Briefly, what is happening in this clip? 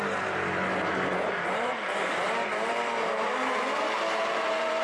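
Drag-racing sport motorcycles.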